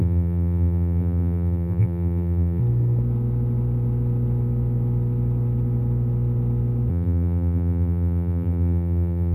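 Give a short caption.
Steady electrical hum of an aquarium pump: a strong low tone with several fainter higher tones, even in level, with a couple of faint ticks.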